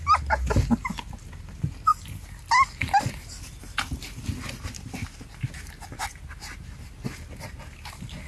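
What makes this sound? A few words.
puppies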